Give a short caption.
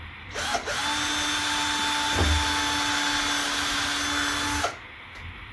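Cordless drill running at a steady speed as it bores through 3/4-inch schedule 40 PVC pipe.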